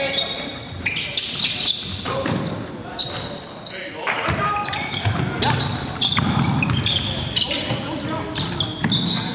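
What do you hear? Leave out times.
Live sound of a basketball game in a gym: a basketball bouncing on the hardwood floor, with players' voices calling out on the court.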